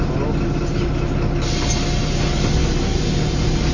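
Inside the cabin of a 1998 MAN NL223 city bus: the MAN D0826 six-cylinder diesel running with a steady low hum. About one and a half seconds in, a sudden hiss of compressed air starts and keeps going.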